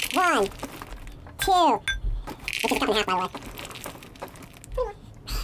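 Reese's Puffs cereal poured from its box into a small plastic measuring cup, in a few short rattling pours, with brief bits of a man's voice in between.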